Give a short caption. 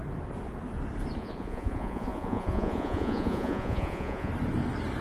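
Downtown city street ambience.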